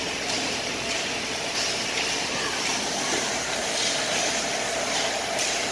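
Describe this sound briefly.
Ice hockey rink during play: a steady hum fills the arena, with skates scraping on the ice and the clack of sticks on the puck.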